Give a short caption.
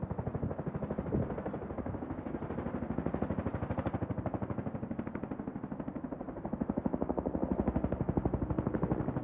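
Helicopter flying past.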